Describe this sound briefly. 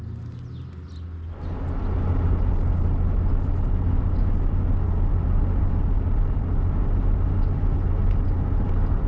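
A vehicle driving, heard from on board.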